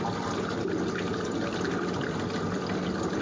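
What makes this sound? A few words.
running water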